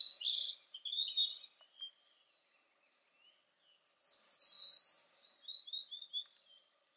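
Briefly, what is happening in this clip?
Eastern crowned warbler singing.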